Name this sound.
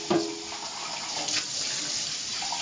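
kitchen faucet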